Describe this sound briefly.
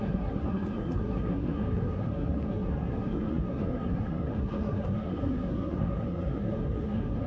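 Airliner's jet engines heard from inside the passenger cabin: a steady rumble.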